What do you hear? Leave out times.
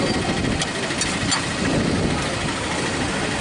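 Busy roadside street ambience: vehicle engines running and people talking, with a few sharp clicks.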